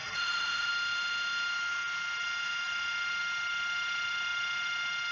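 AV-8B Harrier II's Rolls-Royce Pegasus turbofan running at low power on the ground: a loud, steady jet whine with several high tones over a rushing noise. It steps up louder less than half a second in.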